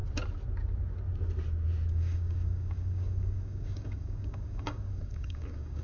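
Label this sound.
rumble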